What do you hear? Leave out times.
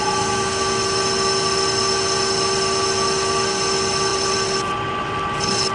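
Small metal lathe running, a steady whine of motor and gears with several held tones, while a 17-4 stainless steel shaft is cut.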